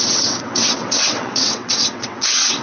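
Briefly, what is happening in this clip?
Drill bit cutting into a Honda K24's aluminium engine block in a series of short, uneven bursts, drilling out a stripped bolt hole to 13/32 inch for a HeliCoil.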